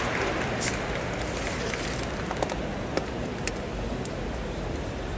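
The tail of stadium crowd applause dying away just after the start, leaving the steady murmur of a large crowd. A few short sharp taps come through in the middle.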